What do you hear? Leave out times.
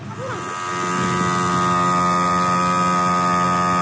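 A motor running with a steady pitched hum.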